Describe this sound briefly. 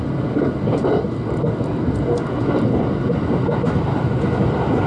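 Thunderbird limited express electric train running at speed, heard from inside the passenger car: a steady rumble of wheels on the rails with scattered clicks from the rail joints.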